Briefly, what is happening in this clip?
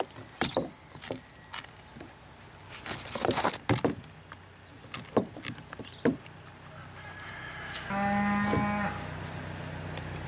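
Siberian husky gnawing a raw cow marrow bone, teeth scraping and clicking on the bone in quick irregular strokes.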